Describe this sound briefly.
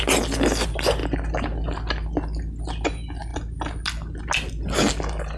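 Close-up chewing of a mouthful of boiled fatty pork and rice.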